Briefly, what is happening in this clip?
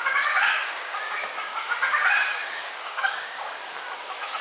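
Birds calling over and over.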